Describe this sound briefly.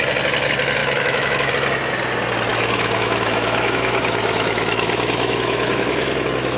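Cummins diesel engine of a LeTourneau Super C pan scraper running steadily.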